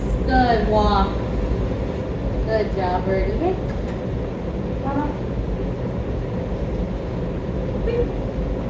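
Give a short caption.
A scattering of short, soft voice sounds.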